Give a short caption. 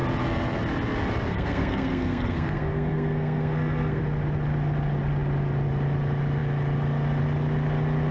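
A dirt-track SportMod race car's V8 engine under racing load, heard from inside the cockpit.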